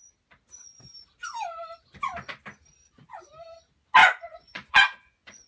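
Tibetan terrier whining with falling-pitch yelps, then two loud barks less than a second apart.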